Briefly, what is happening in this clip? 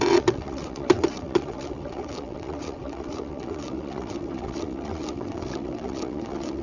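Domestic sewing machine top stitching slowly through a thick leather strap.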